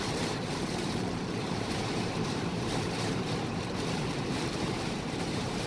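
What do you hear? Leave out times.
Heavy rain beating on a car's roof and windshield, with tyres hissing over a flooded highway, heard from inside the cabin as a steady rushing noise.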